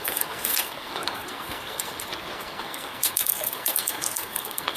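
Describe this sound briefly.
Thin bamboo strips clicking and crackling against each other as they are woven into a basket by hand.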